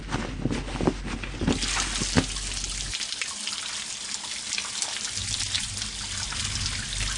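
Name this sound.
water tap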